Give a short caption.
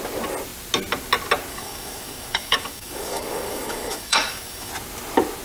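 Scattered light clicks and taps from tightening the diesel injector hard-line fittings by hand and tool.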